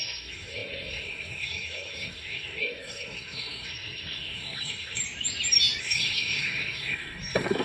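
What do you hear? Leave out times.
Dawn chorus of many birds chirping and singing over one another in early morning mist.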